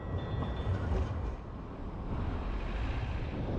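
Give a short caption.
Steady low rumble of vehicle and road noise on a city drive.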